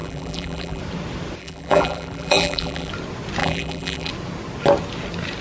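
A metal fork clinking and scraping against a glass bowl while salad is tossed: about half a dozen scattered sharp clinks, the loudest two about one and a half seconds in.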